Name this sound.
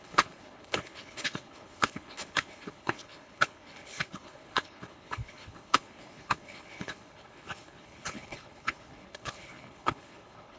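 taps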